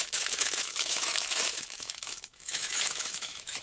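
Clear plastic parts bag full of Lego pieces crinkling as hands handle it and work it open, the pieces shifting inside. The rustling dips briefly about two and a half seconds in, then resumes.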